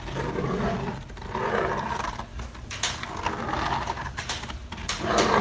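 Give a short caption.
Spirograph drawing: a small plastic gear with a pen in it rolls around the inside of a toothed plastic ring. It makes faint rasping in swells, with a few sharp clicks as the gear teeth mesh and the pen scratches over the paper.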